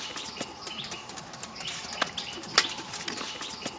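A kitchen knife cutting through chunks of hand-held wax gourd, the cubes dropping onto a plate in several sharp clicks, the loudest near the end. Birds chirp repeatedly in the background.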